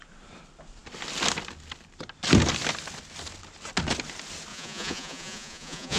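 Objects being handled and rummaged: rustling and crumpling, with a loud knock about two and a half seconds in and smaller knocks near four and six seconds.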